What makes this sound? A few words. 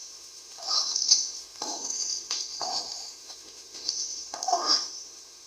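frying food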